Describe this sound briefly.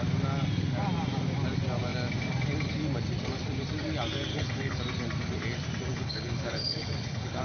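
Steady street traffic rumble, with people's voices running faintly over it.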